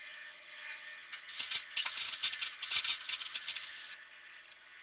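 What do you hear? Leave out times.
MIG welder tack-welding a sheet-steel patch panel into place.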